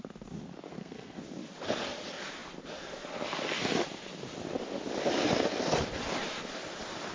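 Wind rushing over the microphone, swelling louder in gusts about one and a half, three and a half and five and a half seconds in.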